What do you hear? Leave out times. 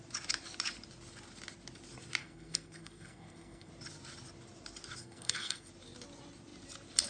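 Plastic Discrete Pyraminx twisty puzzle being turned by hand: scattered light clicks and clacks of its pieces rotating and snapping into place, with a few louder clacks among them.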